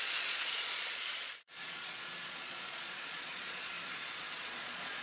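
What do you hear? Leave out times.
Gilbert American Flyer HO model trains running on the layout: a steady hissing whir of the locomotive motors and the wheels on the track.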